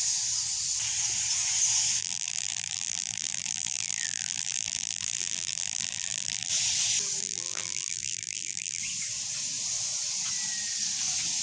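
Steady high-pitched hiss of a background animal chorus. A descending whistled call sounds about three and a half seconds in and again near the end, with a quick run of short chirps just past the middle.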